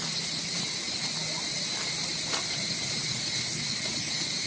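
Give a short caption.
Steady high-pitched drone of an insect chorus, running on without a break, with a few faint clicks.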